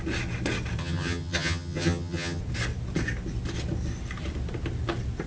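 Desert Tech SRS-A2 monopod being screwed by hand into the rifle's receiver: faint, irregular rubbing and scraping with small scattered ticks as it is turned.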